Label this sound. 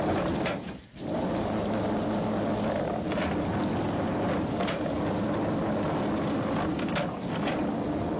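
chicken plucker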